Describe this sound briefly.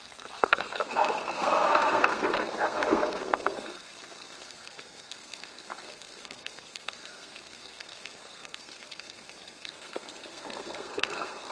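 Underwater ambience through a camera housing: a steady hiss full of scattered sharp clicks and crackles.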